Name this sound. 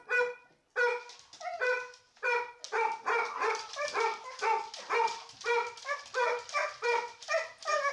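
dog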